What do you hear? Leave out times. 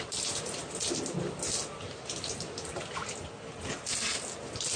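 Water poured from a mug over a calf's back, splashing and dripping onto a concrete floor in short, irregular bursts.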